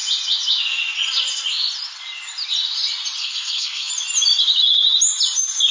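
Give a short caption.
Songbirds singing.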